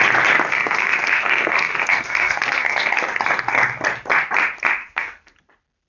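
Audience applauding, the dense clapping thinning to a few scattered claps and dying away just before the end.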